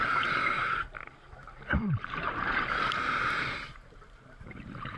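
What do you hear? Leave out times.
Scuba diver breathing through a regulator underwater: a hissing inhale.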